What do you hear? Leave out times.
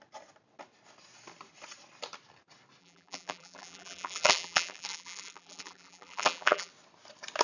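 A Hot Wheels blister pack being opened by hand: the cardboard card peeled and torn away from the thin plastic bubble, which crinkles and crackles.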